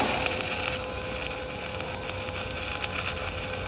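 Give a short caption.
Stick-welding (SMAW) arc crackling steadily as a 2.6 mm LB52-18 low-hydrogen electrode burns in a vertical fill pass at about 100–120 A.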